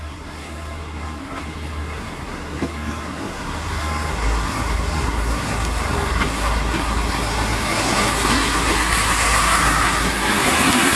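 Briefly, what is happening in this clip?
A BGC (bimode AGC) regional train passing close, with high wavering wheel squeal over the running noise.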